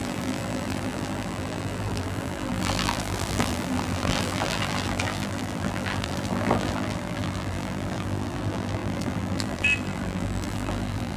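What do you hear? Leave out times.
Heavy diesel engine of a Caterpillar 365C hydraulic excavator running steadily while digging.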